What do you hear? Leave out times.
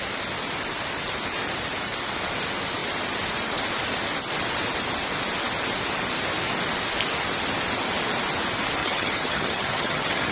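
Steady rain falling on a fish pond and the plants around it.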